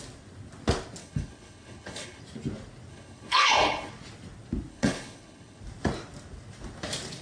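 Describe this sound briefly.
Punches and kicks smacking a hanging heavy punching bag.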